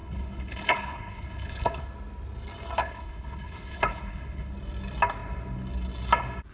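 A cane tapping on the stairs at each step as someone climbs: seven sharp taps with a short ringing tone, about one a second, over a steady low hum. The hum and taps cut off suddenly near the end.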